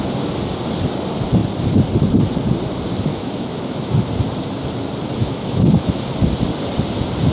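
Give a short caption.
Wind blowing across an outdoor camera microphone, a steady rumbling hiss with several short, stronger gusts.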